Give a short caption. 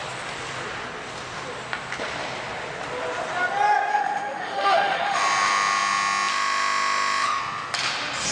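Voices calling out across an indoor ice hockey rink, with scattered sharp knocks of sticks and puck.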